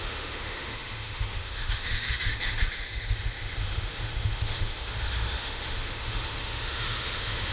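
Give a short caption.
Racing go-kart engine running hard, its pitch climbing slowly several times and dropping back as the kart goes through acceleration and braking, over a constant heavy low rumble.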